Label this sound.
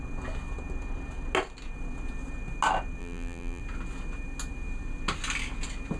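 clinking objects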